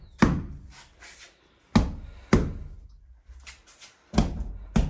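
An old mattress being beaten with a carpet beater to drive the dust out: five hard whacks, the last four in two quick pairs.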